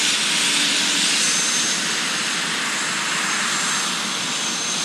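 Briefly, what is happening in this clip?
Airbus Helicopters H145 D3's twin Safran Arriel 2E turboshaft engines running during startup, a steady turbine whine and rush.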